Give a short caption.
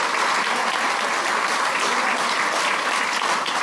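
A roomful of people applauding: many hands clapping together, steady and unbroken.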